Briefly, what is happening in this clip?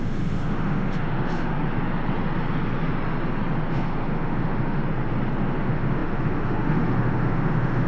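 Steady wash of road traffic noise, with no single vehicle standing out and a few faint ticks.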